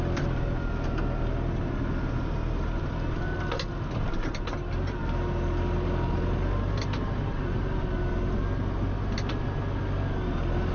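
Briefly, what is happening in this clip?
A Massey Ferguson 5445 tractor's Perkins 4.4-litre four-cylinder common-rail diesel runs steadily, pushing a snowplow.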